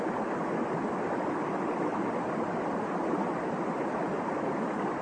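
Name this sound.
river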